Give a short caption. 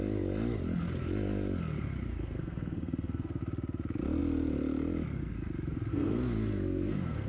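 Dirt bike engine being ridden hard, the revs climbing and dropping again and again through throttle changes and shifts, with some clattering.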